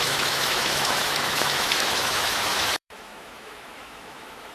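Steady rain pouring down, a dense hiss with scattered drop ticks. It cuts off abruptly a little past halfway, leaving only a faint quiet room hiss.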